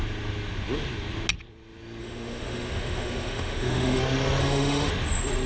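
Honda CB650's inline-four engine running with wind noise while riding. About one and a half seconds in there is a sharp click and the sound drops away briefly, then the engine note climbs as the bike accelerates.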